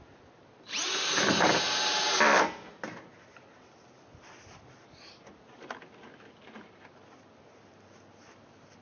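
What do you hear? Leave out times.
Cordless drill driving two self-tapping metal roofing screws with rubber washers into a corrugated galvanized steel sheet.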